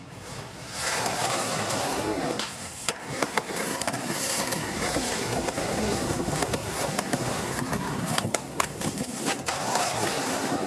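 Skateboard wheels rolling steadily over concrete pavement, with a sharp clack of the board about two and a half seconds in and a few more clacks near the end as the board is popped.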